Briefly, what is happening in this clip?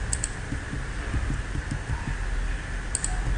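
Computer keyboard keys being pressed.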